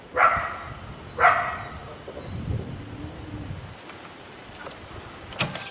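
A dog barking twice, about a second apart, over a steady outdoor background hiss, followed by a single sharp click near the end.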